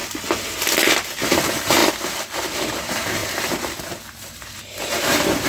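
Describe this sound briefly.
Plastic bubble wrap being handled and pulled off a mailed package, crinkling and rustling.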